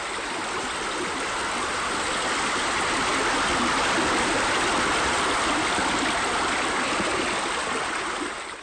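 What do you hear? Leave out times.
Rushing, splashing water like a waterfall spilling into a pool. It fades in slowly from faint to loud.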